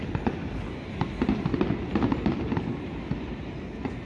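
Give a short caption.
Fireworks display: aerial shells bursting in irregular volleys of bangs.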